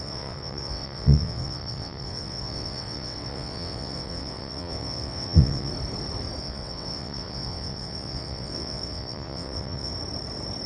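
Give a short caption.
Steady high chirring of night insects throughout.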